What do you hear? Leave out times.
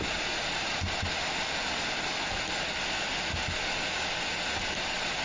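Steady microphone hiss, with a few faint clicks and soft knocks scattered through it from a computer keyboard and mouse in use.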